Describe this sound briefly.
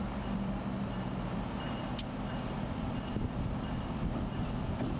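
EMD F-unit diesel locomotives rolling slowly past, their engines making a steady low drone over wheel and rail noise.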